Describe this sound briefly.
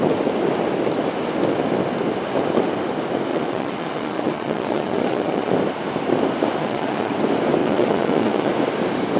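Small surf waves breaking and washing up on a sandy beach: a steady rush of water.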